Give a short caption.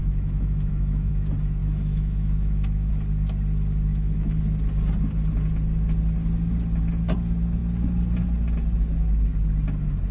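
A car driving slowly, heard from inside the cabin.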